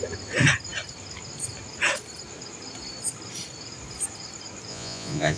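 Crickets chirping faintly and steadily at night, with a few brief soft noises, the loudest about half a second in.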